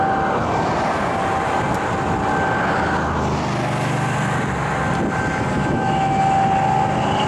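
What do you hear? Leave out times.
Outdoor civil defense tornado siren sounding one long steady tone that swells and fades in loudness, sounding the tornado warning for the storm.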